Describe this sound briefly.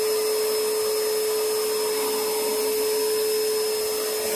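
Vacuum cleaner running steadily with a constant motor whine while its hose nozzle sucks at cloth car-seat upholstery; the rush of air shifts as the nozzle moves over the fabric.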